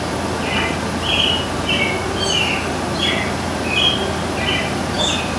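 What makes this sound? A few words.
bird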